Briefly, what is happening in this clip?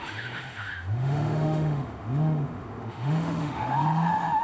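Porsche 928's V8 engine revving up and falling back again and again in quick blips as the car is thrown through tight manoeuvres, with tyre squeal.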